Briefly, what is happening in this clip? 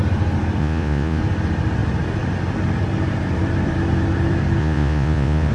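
Heavy diesel dump truck's engine heard from inside the cab, pulling along the road.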